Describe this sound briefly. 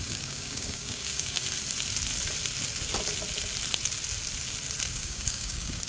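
Beef intestines (daechang and gopchang) sizzling in their fat on a griddle alongside button mushrooms and chives, a steady hiss with small spattering crackles.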